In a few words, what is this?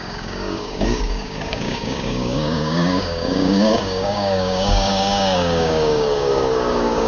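motorcycle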